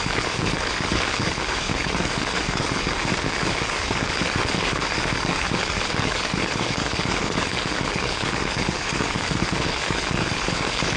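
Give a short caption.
Steady rain falling: an even hiss made of many small drop hits, unchanging in strength, with a steady high-pitched band running through it.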